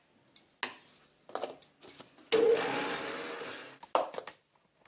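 Electric mixer grinder running in a short burst of about a second and a half, grinding dry chatua powder (roasted flattened rice, biscuits and nuts) in a steel jar. It starts abruptly about halfway through and cuts off, with short knocks of handling before and after it.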